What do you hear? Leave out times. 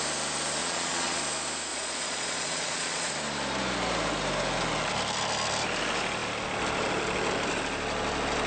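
Portable band sawmill running, the engine drone steady under the high hiss of the band blade cutting through a log.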